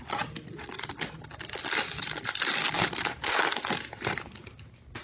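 Foil wrapper of an Upper Deck MVP hockey card pack being torn open and crinkled: a few seconds of rustling and tearing, loudest in the middle.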